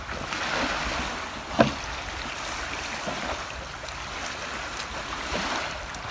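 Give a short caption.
Small waves lapping and sloshing in shallow water, with wind on the microphone, swelling and easing.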